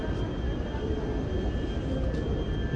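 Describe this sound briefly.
Deutsche Bahn ICE train running slowly along the station track.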